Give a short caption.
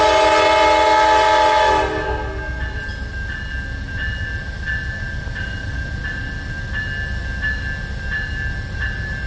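Amtrak GE P42DC diesel locomotive's multi-note air horn sounding four blasts, two long, one short and one long, the grade-crossing signal. Under it the rumble of the approaching train grows louder, and a crossing bell rings steadily.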